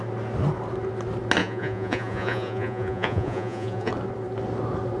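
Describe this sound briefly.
Plastic one-handed squeeze bar clamps being picked up, set and ratcheted tight on a glued box: scattered clicks and clacks, some in quick runs, over a steady machine hum in the background.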